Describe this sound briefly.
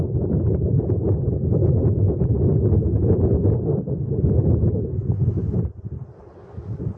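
Wind buffeting the microphone.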